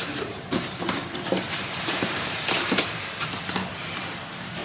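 Cardboard box and printed card insert rustling, with a few light knocks, as a folded fabric garment is lifted out during unpacking.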